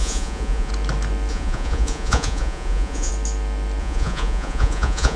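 Computer keyboard and mouse clicks, scattered light taps bunched near the middle and near the end, over a steady low electrical hum.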